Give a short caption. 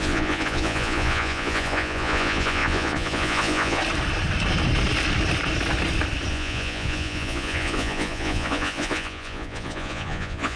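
Mountain bike rolling fast down a dirt trail: steady rumbling wind noise on the microphone mixed with tyre and trail rattle.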